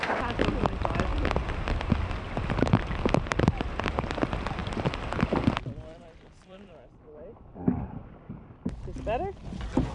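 Heavy steady rain, dense drops pattering close to the microphone. About five and a half seconds in it cuts to a quieter stretch with faint voices.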